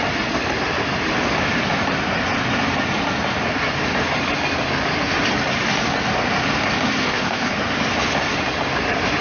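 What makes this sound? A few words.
train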